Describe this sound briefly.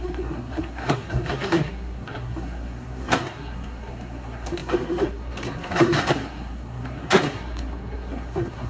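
Kobelco crawler excavator's diesel engine running steadily, with a hydraulic whine that comes and goes as the arm works.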